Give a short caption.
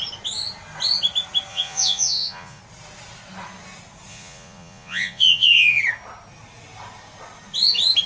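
Orange-headed thrush singing loud.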